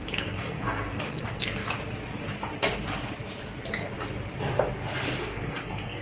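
Wet hand-eating sounds: fingers squishing rice and chicken curry together on a steel plate, then chewing with lip smacks, heard as scattered short clicks over a low steady hum.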